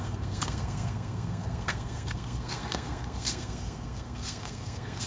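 Trading cards flipped through by hand, card sliding over card with faint soft flicks about once a second, over a low steady hum.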